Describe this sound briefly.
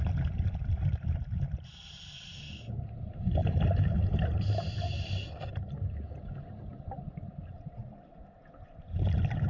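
Scuba diver breathing through a regulator underwater: four long bursts of exhaled bubbles rumbling, with a short hiss of the regulator between them on each inhale.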